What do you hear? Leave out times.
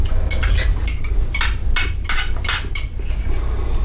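Metal spoon scraping and clinking against a small glass bowl: a run of about eight quick strokes.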